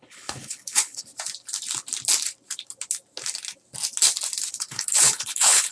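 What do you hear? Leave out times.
A foil trading-card pack wrapper being torn open and crinkled by hand.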